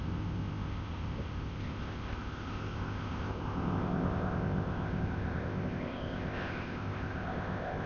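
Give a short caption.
Side-by-side UTV engine running while under way, its pitch rising and falling with the throttle.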